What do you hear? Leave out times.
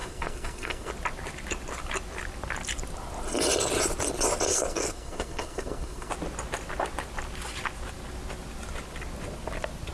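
Close-miked eating of spicy instant ramyeon.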